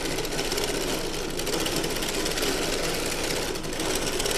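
Dean and Bean's hand-cranked circular sock machine being cranked steadily: a rapid, even clatter of the metal latch needles rising and falling in the cam as the cylinder turns, knitting rows of waste yarn.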